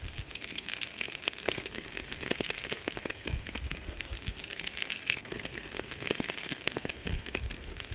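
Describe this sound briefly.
Bacon sizzling in a pan over campfire coals: a dense, steady frying hiss full of small crackles and pops.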